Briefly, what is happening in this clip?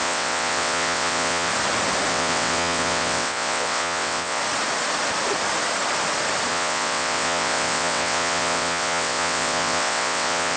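Swollen stream rushing loudly over rocks, steady throughout.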